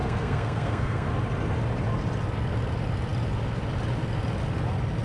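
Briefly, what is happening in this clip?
Old tractor engine running steadily as the tractor is driven along, heard from the driver's seat as a constant low drone.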